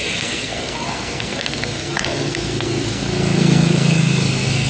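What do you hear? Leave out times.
Sharp plastic clicks and knocks as a Panasonic EZ6507 12 V cordless drill-driver is handled and its battery pack is pushed into the handle.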